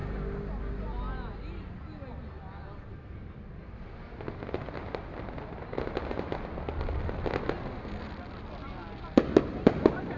Lishan St., Neihu Dist. - the sound of fireworks
Distance came the sound of fireworks, Traffic Sound
Please turn up the volume a little. Binaural recordings, Sony PCM D100+ Soundman OKM II
Taipei City, Taiwan, 12 April 2014, 21:01